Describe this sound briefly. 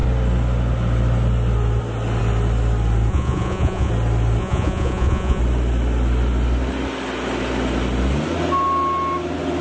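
2022 Cat 216B3 skid steer's diesel engine running steadily as the machine is driven.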